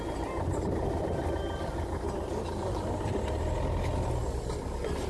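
Steady low rumble of a car on the move, its engine and tyre noise heard from inside the cabin.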